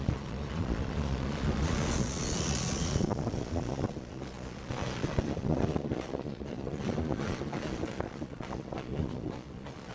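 Train running at speed, heard from an open coach door: a steady rumble with wheels clattering over rail joints, close alongside a line of goods wagons. A brief high hiss comes about two seconds in.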